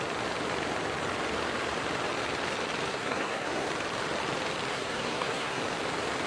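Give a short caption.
Steady, unbroken drone of many fishing-boat engines idling together.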